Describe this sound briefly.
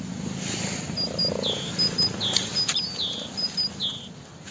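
A cat purring steadily close by, with a small bird chirping over it.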